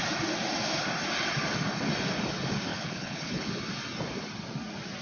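Boeing 777 jet engines on the landing rollout, an even rushing noise that slowly gets quieter as the airliner decelerates with its spoilers up.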